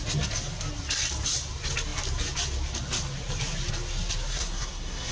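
Outdoor ambience: a steady low rumble with irregular short clicks and rustles scattered through it.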